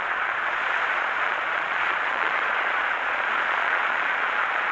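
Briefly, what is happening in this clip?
Steady hiss of surf washing over a shallow sandy beach, even and unbroken.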